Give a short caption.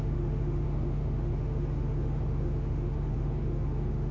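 Steady drone of a heavy truck's engine and tyres hissing on a rain-soaked road, heard from inside the cab.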